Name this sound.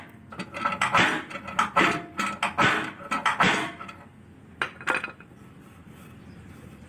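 G-clamp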